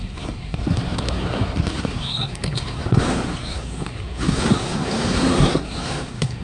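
Newspaper and straw packing rustling and crinkling as they are handled in a cardboard fruit carton, loudest near the end, with a sharp click a little before the middle and a few faint high chirps.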